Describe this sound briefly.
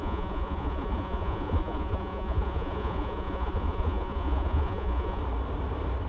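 Motorcycle riding at a steady speed: constant wind rush and engine and road noise, with a heavy low rumble of wind buffeting the microphone.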